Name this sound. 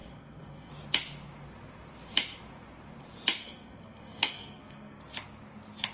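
knife chopping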